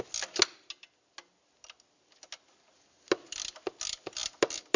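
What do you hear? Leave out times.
A 19 mm ratcheting wrench clicking in short runs as it is worked back and forth, loosening an engine coolant temperature sensor.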